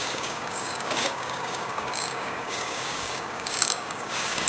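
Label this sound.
ratchet wrench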